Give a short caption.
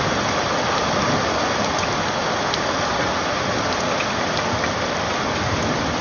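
Steady rain.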